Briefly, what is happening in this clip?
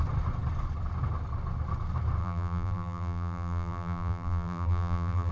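Single-engine light aircraft's piston engine and propeller running at low power while taxiing, heard from inside the cockpit as a steady low drone.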